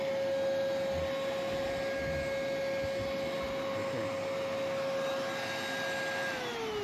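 Household vacuum cleaner running steadily with a constant motor whine, sucking through its hose inside a small cardboard enclosure. About six seconds in, the motor winds down and its whine falls in pitch.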